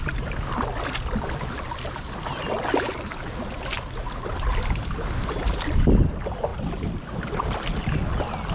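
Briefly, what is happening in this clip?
Kayak paddle dipping and splashing, with water dripping off the blades in many small ticks.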